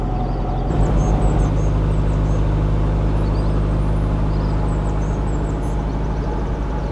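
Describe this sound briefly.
Narrowboat engine running steadily under way, a low even hum.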